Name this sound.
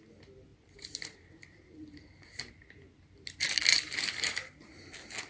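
rustling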